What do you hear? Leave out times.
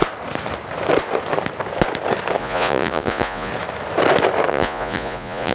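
Bonfireworks 'Blessing Pearls' 36-shot firework cake firing shot after shot.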